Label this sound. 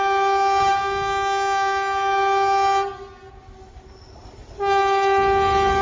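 train horn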